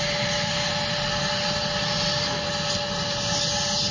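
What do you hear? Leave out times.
Shop vac running steadily with a small detail nozzle, sucking debris out of a car's sunroof tracks.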